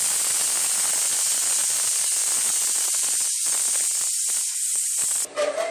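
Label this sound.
stove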